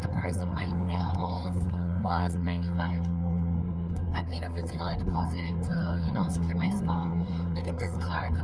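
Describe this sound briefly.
A woman talking inside a moving car's cabin, over the steady low drone of the engine and road noise.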